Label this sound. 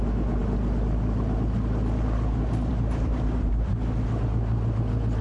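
motorboat engine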